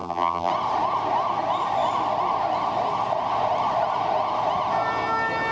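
Emergency vehicle siren sounding with a rapid rise-and-fall yelp, switching about four and a half seconds in to a steady held tone.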